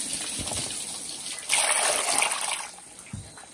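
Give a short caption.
Water sloshing and trickling as pieces of salted arowana are rubbed and rinsed by hand in a basin of lime water.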